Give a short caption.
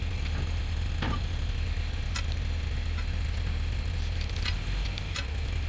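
A winch hauls a steel bulkhead vessel up a dockyard slipway on a wire rope.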